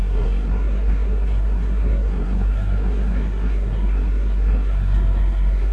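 Diesel engine of a Mercedes-Benz 608 D motorhome running steadily: a loud, even, low drone.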